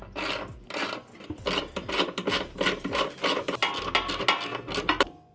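Irregular metal scraping and clanking as a steel factory running board and its mounting bracket are worked loose from the truck's underbody by hand; it stops abruptly near the end.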